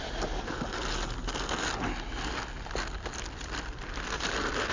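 A plastic carrier bag crinkling and rustling as a hand rummages inside it, loudest near the end.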